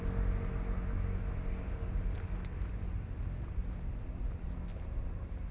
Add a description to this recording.
Night walk in the streets of the town, Traffic Sound, Dogs barking, Binaural recordings, Zoom H6+ Soundman OKM II